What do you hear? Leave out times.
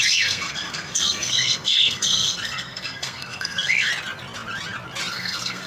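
Several cockatiels calling over one another with rapid chirps and squawks.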